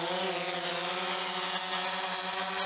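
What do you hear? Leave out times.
DJI Phantom 3 Professional quadcopter's four electric motors and propellers, faint at idle.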